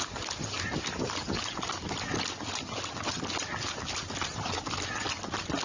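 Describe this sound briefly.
Pack burros' hooves clopping on asphalt as they walk, a dense run of clicks that keeps on steadily.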